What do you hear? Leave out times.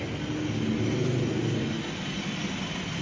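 Steady rumble of road traffic: passing vehicles blending into one continuous noise.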